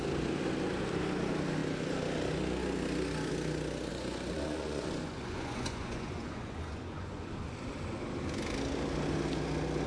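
Small go-kart engines running, with the engine sound swelling and fading a couple of times as the karts' revs rise and fall.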